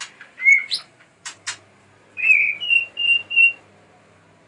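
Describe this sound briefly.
White-rumped shama (murai batu) singing.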